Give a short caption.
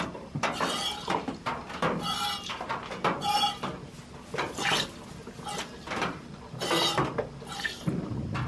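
Goat being hand-milked into a stainless steel pot.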